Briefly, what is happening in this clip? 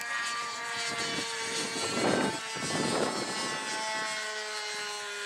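Radio-controlled model airplane's motor and propeller droning steadily as it flies overhead, the pitch drifting slightly.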